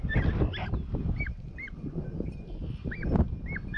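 Rabbit hounds giving voice on the chase: a run of short, repeated yipping barks that rise and fall in pitch, about two a second, as the pack trails a rabbit. Wind and rustling sit underneath.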